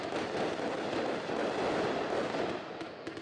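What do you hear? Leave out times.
Ghost Supernatural finale set of five 1-inch consumer aerial cakes firing: a run of shots and bursts.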